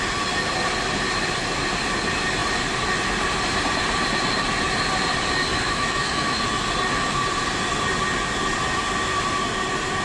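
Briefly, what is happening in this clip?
A freight train of empty stanchion log wagons rolls past behind a locomotive. Dense rumble of wheels on rail.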